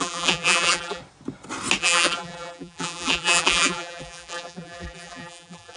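A kitchen knife slicing a raw potato into rounds on a chopping board: a sharp knock each time the blade comes down on the board, with the rasp of the blade through the potato between knocks, quieter in the second half.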